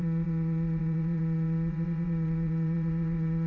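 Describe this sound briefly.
RC model plane's motor and propeller running at a steady throttle in flight, holding one even pitch, heard from on board with low wind rumble on the microphone.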